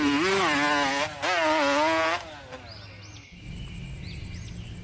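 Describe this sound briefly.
Quad bike (ATV) engine revving hard.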